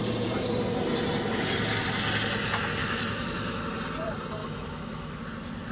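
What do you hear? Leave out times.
Steady low drone inside a vehicle cab, the engine running, with no clear voice over it.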